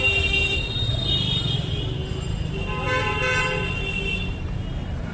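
Vehicle horns honking in street traffic: a long honk at the start, briefly overlapped by a higher-pitched horn, then another long honk about two and a half seconds in, over a steady low traffic rumble.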